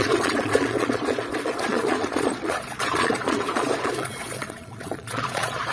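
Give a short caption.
Muddy water sloshing and splashing as a muddy plastic toy vehicle is swished around by hand in a basin.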